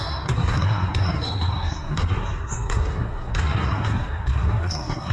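Basketball being played on a hardwood gym floor: sneakers squeak in short high chirps as players cut and stop, and the ball bounces and thuds in a string of sharp knocks, echoing in the large hall over a low rumble.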